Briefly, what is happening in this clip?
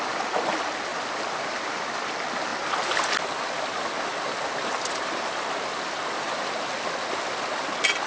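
River water rushing steadily over rocks, getting louder and quieter in several sudden steps.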